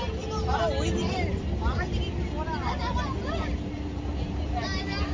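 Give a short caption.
An open-air zoo mini train runs with a steady low rumble and a hum that shifts pitch in steps. A girl close by talks over it throughout.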